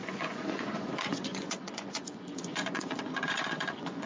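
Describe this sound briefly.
Irregular metallic clinks and rattles of a socket wrench and extension at the motorcycle's oil drain bolt, with sharp taps now and then.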